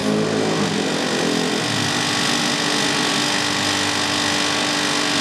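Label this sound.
refrigerant hiss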